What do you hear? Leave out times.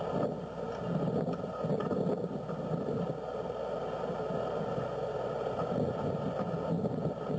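Southern Pacific 4449, a 4-8-4 steam locomotive, working as it approaches: a rough, steady rushing noise with uneven surges, on a worn old film soundtrack.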